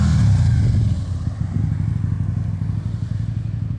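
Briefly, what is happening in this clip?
Aprilia Tuono 1000R's V-twin engine revving as the motorcycle accelerates toward and past.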